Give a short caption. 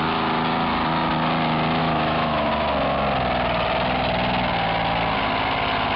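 Pulling tractor's engine running hard during a pull, its pitch falling and rising again several times and growing steadily louder as it comes down the track.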